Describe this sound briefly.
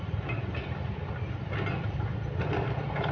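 Kobelco long-reach excavator's engine running steadily while its bucket scrapes and clatters through rock several times.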